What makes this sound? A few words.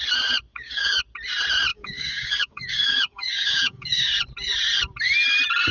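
peregrine falcon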